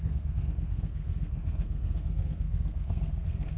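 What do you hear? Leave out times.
Chevrolet pickup's V8, fitted with a Brian Tooley Racing Truck Norris camshaft and running on the stock GM torque converter, heard from the cab while driving slowly. It runs steadily between three brief pulls where it gets louder and higher.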